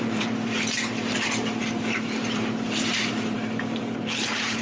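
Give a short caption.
Paper sandwich wrappers and a plastic bag crinkling and rustling as takeout food is unwrapped, in irregular spells, over a steady low hum.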